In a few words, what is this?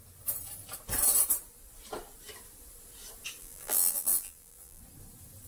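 cookware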